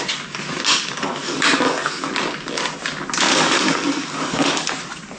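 Schuberth C5 modular motorcycle helmet being pulled on over the head with its chin bar raised: rustling and scraping of the shell and liner, with a few sharp clicks and knocks.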